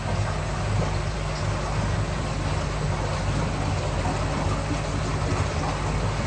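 Aquarium filtration running: a steady low pump hum under a constant trickle and splash of water.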